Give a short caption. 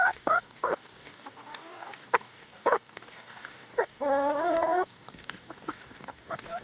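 Barred Plymouth Rock hens clucking and giving several longer, drawn-out calls in turn. Between the calls come short sharp taps of beaks pecking at a muffin held in a hand.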